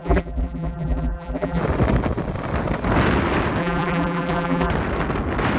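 Strong wind buffeting the microphone, with breaking ocean surf behind it; a broader rushing hiss swells up about three seconds in.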